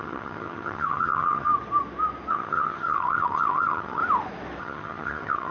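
Ring-necked parakeet whistling a warbling phrase, its pitch swinging quickly up and down, from about a second in until about four and a half seconds, then a short second phrase near the end.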